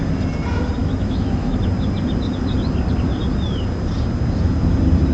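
Small birds twittering: a quick run of short, high chirps lasting about two seconds midway, ending in a falling note, over a steady low outdoor rumble.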